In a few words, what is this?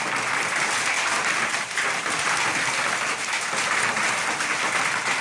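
hail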